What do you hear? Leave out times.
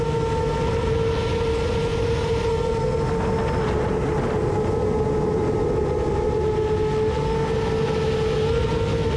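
Brushless motors and three-blade 7-inch propellers of a 7-inch long-range FPV quadcopter in flight: a steady hum with overtones over rushing wind.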